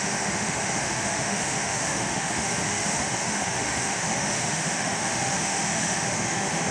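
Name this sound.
helicopter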